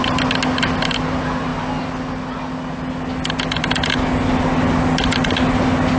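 Diesel multiple units idling at the platforms with a steady low engine hum. Over it come bursts of rapid sharp clicks, a cluster every second or two.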